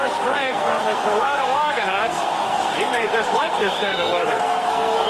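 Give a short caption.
Stadium crowd cheering steadily after a touchdown.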